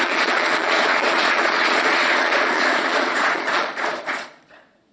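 Audience applauding, the clapping dying away about four and a half seconds in.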